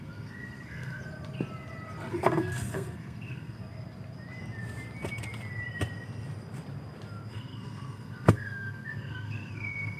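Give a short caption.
Small birds chirping over and over with short whistled notes, over a steady high-pitched tone.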